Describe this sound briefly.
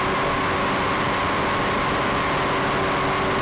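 Microlight trike engine and propeller running steadily in flight, a loud continuous drone with wind rush over the microphone.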